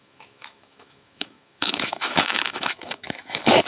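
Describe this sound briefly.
Foil wrapper of a Panini sticker packet being torn open and crinkled: a few faint rustles and clicks.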